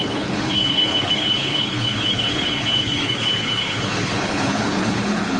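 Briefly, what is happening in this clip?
Vintage cars' engines running at low speed as they roll past one after another, their pitch shifting as each car passes, over spectators' voices.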